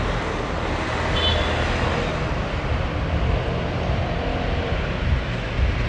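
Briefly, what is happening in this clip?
City street traffic: a continuous rumble of car and scooter engines.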